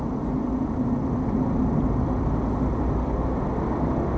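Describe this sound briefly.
Car cabin noise from driving at city speed.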